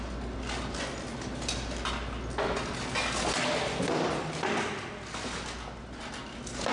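Sword blows in SCA armored combat: rattan swords cracking against shields and armor in a run of sharp strikes through the middle, and one more near the end, each echoing in a large hard-floored hall.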